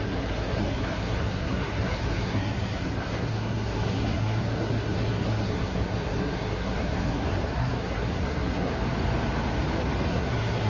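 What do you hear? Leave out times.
City street ambience: a steady low rumble of road traffic and general urban background noise.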